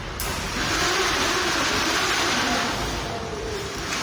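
A window blind being drawn: a sliding, rushing sound that starts abruptly about half a second in, swells, then fades toward the end.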